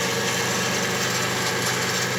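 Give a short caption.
Petrol engine of a Predator stump grinder running hard while its cutter wheel grinds into a large sequoia stump.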